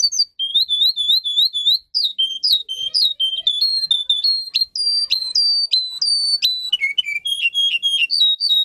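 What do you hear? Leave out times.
Domestic canary singing: a few short high phrases.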